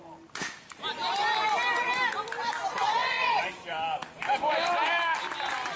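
A bat hits a pitched baseball with one sharp crack about half a second in, followed by spectators yelling and cheering loudly.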